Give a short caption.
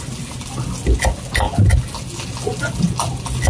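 Cleaver slicing shallots on a round wooden chopping block: irregular knocks of the blade striking the wood, some in quick pairs or short clusters.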